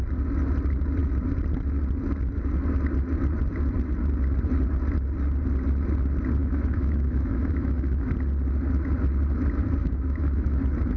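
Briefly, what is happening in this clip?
Steady, loud wind rush and rumble on a bike-mounted GoPro's microphone during a fast road-bike descent, with road and tyre noise underneath.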